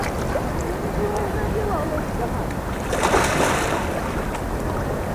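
Wind rumbling on the microphone, with faint distant voices and a brief rush of noise about three seconds in.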